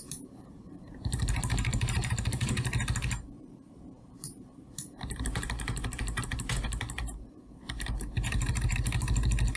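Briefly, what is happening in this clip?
Computer keyboard keys being pressed.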